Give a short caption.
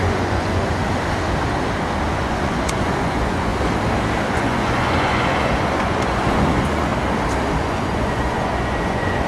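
Steady road traffic noise.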